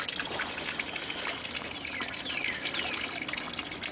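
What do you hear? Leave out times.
Water running steadily into a garden pond, trickling and splashing.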